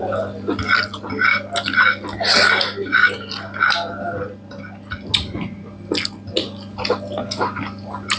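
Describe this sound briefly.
Close-miked eating sounds: wet chewing, lip smacks and small clicks as people eat rice and curry with their hands, irregular and scattered. A steady low hum runs underneath.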